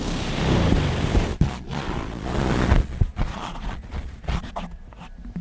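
Foam windscreen being twisted onto a Deity S-Mic 3 shotgun microphone, heard through that same microphone: close rubbing and rustling handling noise with low rumbles and a couple of knocks, easing off in the second half.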